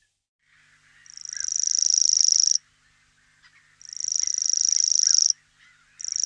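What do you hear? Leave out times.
Common grasshopper warbler reeling.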